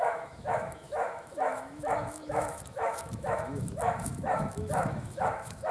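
A dog barking repeatedly in a steady, even rhythm, about two to three barks a second.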